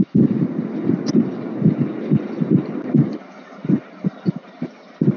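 Soft, irregular low thumps, more than a dozen, over a faint hiss that fades out past the middle.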